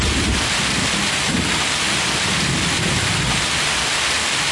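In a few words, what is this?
rain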